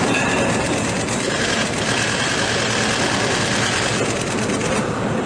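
Subway train running through the station: a steady rail rumble and clatter, with a high steady whine through the middle.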